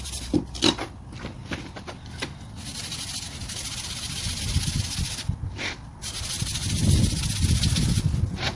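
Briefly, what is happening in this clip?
Garden hose spray nozzle hissing in on-and-off bursts as water is sprayed onto whitewall tires.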